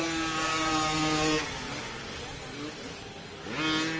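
Small two-stroke youth motocross bike engine at high revs, held steady for about a second and a half, then backing off. It revs up sharply again near the end.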